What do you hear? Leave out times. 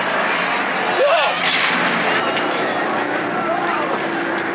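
Open military jeep driving, its engine and road noise steady under the passengers' shouts and laughter.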